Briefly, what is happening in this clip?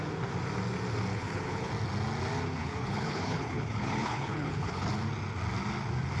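Several full-size demolition derby cars' engines revving hard, up and down over and over and overlapping, as the cars push and ram one another. The engines are loud and run without a break.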